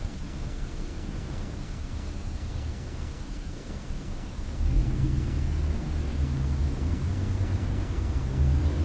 aachen, former steel factory
inside the facory hall - stepping up an old steel, narrow steel stairway and openig a queeking door
soundmap nrw - social ambiences and topographic field recordings